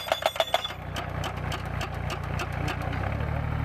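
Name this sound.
pile driver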